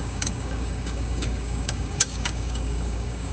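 Light metallic clicks of channel-lock pliers on a radiator hose clamp as it is worked back and forth along the hose, with one sharper click about two seconds in. A steady low hum runs underneath.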